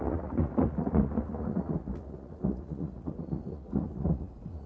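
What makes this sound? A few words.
thunder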